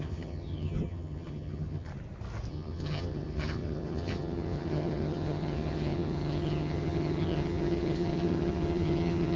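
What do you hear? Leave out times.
Outdoor ambience while walking: wind rumbling on the microphone, scattered taps and clicks, and a few short descending chirps.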